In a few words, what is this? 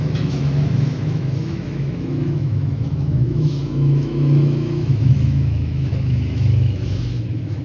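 vehicle engine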